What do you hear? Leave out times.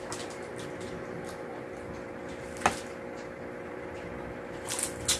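Close-miked eating sounds: chewing, with a few sharp clicks and crackles as a fried daing na bangus (dried milkfish) is picked up and torn apart by hand.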